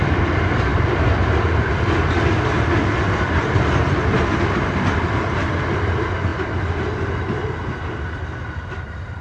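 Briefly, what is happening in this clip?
Container wagons of a long freight train roll past, with a steady rumble of steel wheels on the rails.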